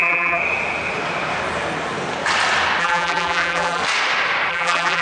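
Ice hockey rink sound: a single steady high tone cuts in sharply and fades after about two seconds. About two and a half seconds in, a louder scraping hiss of skates and sticks on the ice takes over as play resumes off the faceoff.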